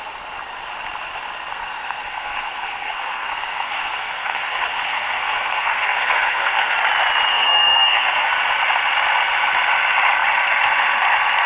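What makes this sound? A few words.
RC plane motor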